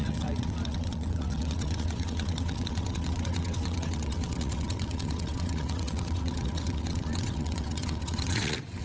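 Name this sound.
dragster engine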